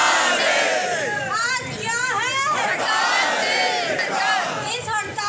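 A crowd of protesters shouting slogans together, led by a woman shouting into a handheld microphone.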